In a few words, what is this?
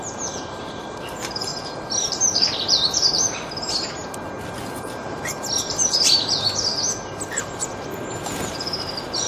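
songbird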